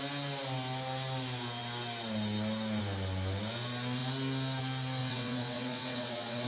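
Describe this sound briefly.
Chainsaw running at high throttle while cutting through a large carpet roll.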